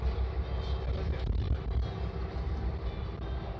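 Steady engine and road rumble heard from inside a moving vehicle's cabin.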